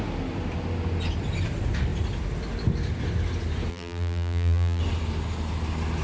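Diesel coach bus engines running in a low, steady drone as the buses drive up the steel ramp into a ferry's vehicle deck, with a single sharp clank about two and a half seconds in.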